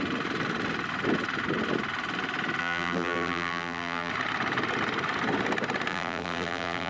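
Single-cylinder diesel engine of a two-wheel walking tractor running steadily with a fast, even knock while it pulls a trailer loaded with rice sacks.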